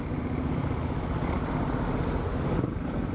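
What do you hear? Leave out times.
Kawasaki Rouser NS160 FI's single-cylinder engine running while the bike is ridden, with wind and road noise on the camera.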